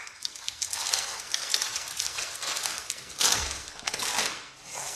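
Plastic snack wrappers and chip bags crinkling and rustling as they are picked up and handled, with two louder bursts in the second half.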